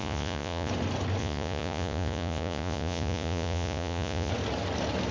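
Drag-racing V8 engines idling with a steady, deep rumble, with a slightly louder moment about half a second in.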